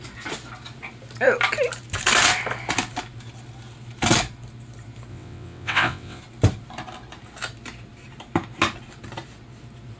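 A wooden tabletop easel being set up and a hardboard painting panel set and adjusted on it: a run of knocks and clatters of wood and board, the loudest a little over two seconds in, followed by several single sharp knocks spread through the rest.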